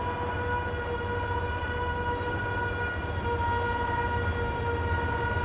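Slow-moving freight train of tank cars giving a steady, high metallic squeal at one pitch with overtones, over a low rumble.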